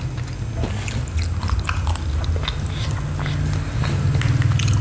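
Close-up crunching and chewing of a battered, fried onion ring, with many short crackles of the crisp coating. A low hum grows louder from about four seconds in.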